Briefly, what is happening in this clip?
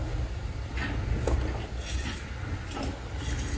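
A steady low engine drone, with scattered knocks and clatter over it.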